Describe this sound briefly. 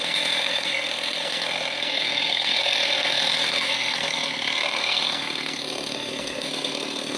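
Gas-powered cut-off saw with an abrasive disc cutting through a rusty steel I-beam at full throttle.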